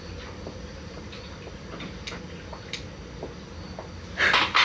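Light clicks and taps of bowls, plates and utensils being handled on a table, with a louder rustle and clatter about four and a half seconds in.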